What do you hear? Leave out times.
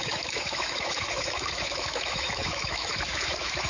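Small brook trickling and splashing steadily as it spills over a low drop.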